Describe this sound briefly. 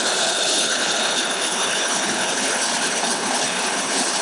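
Small turbine engine of an RC model F-16 jet running steadily on the ground, a loud even rush with a thin high whine.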